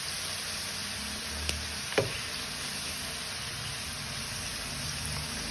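Somas pastries deep-frying in oil on a low flame, a steady gentle sizzle. A light knock about two seconds in, with a fainter tick just before it.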